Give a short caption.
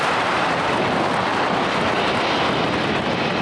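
Airliner engines making a steady rush of noise, with wind buffeting the microphone.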